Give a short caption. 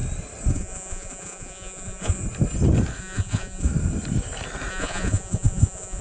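Outdoor grassland ambience: a steady, high-pitched insect buzz, with irregular low rumbling from wind buffeting the microphone.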